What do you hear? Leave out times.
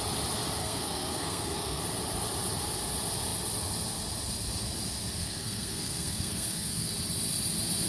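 Heavy harvest machinery running steadily under load: a combine harvester's engine and threshing gear with a tracked tractor alongside, a low engine hum under a steady high hiss.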